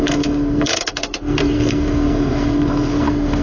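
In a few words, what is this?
car interior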